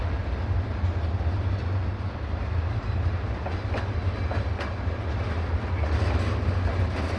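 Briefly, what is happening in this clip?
Freight train of covered hopper wagons rolling past, steel wheels clattering over the rail joints, over a steady low rumble.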